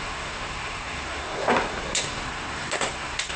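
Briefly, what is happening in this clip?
Wooden spatula tapping and scraping against a nonstick frying pan, a string of about a dozen irregular sharp knocks.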